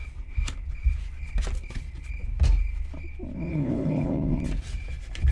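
A domestic cat growling at another cat, a drawn-out low yowl starting about three seconds in. There are faint scattered clicks throughout and a sharper knock near the end.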